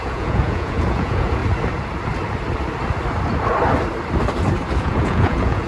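Steady ride noise of a moving passenger train heard from on board: wheels rumbling on the rails with wind rushing past, and a brief louder swell about three and a half seconds in.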